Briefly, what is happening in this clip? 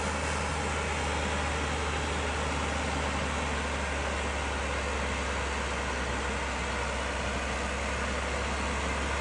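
Heavy Hyundai six-cylinder truck's diesel engine running steadily with a loud low drone.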